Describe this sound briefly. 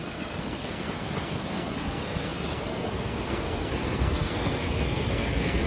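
Steady rush of a mountain waterfall and stream, growing gradually louder.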